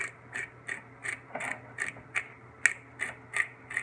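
Hand-twisted pepper grinder grinding black pepper: a steady run of ratcheting clicks, about three a second.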